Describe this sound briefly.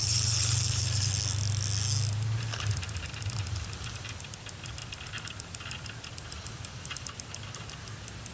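Fishing reel being cranked: a fast, steady mechanical ticking throughout.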